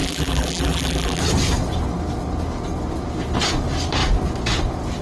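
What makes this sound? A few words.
water tap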